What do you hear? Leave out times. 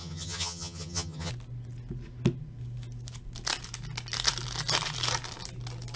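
Foil wrappers of Upper Deck AHL hockey card packs being torn open and crinkled by hand, in several bouts of crackling rustle with sharp snaps.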